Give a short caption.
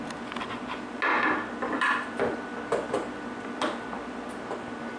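Small scissors snipping and the cardboard box being handled: scattered light clicks.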